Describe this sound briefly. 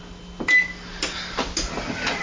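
Electric range's oven control panel beeping as its keys are pressed to set the oven for more cooking.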